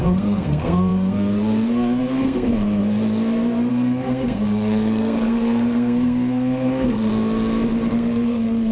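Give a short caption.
Citroën C2 R2 rally car's 1.6-litre four-cylinder engine heard from inside the cabin, revving hard through the gears: the pitch climbs, drops sharply at each gear change and climbs again.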